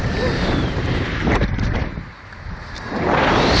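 Wind rushing over the microphone of a camera on a slingshot ride capsule as it is flung through the air. The rushing drops away for a moment about two and a half seconds in, then builds again.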